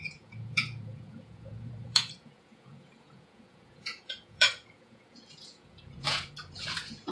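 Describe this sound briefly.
A metal fork clinking against a plate in a few separate sharp clicks, with quiet chewing and mouth sounds of someone eating in between.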